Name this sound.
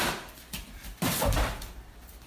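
cabinet door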